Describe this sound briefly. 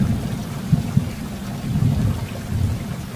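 Steady rain with two rolls of thunder.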